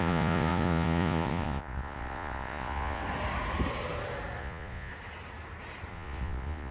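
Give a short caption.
Highway traffic: diesel semi-trucks and cars passing one after another, tyre and engine noise swelling and fading.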